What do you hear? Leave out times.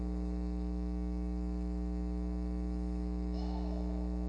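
Steady electrical mains hum, with a few faint, scattered murmurs of people quietly greeting one another.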